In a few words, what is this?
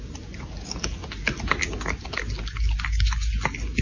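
raccoon chewing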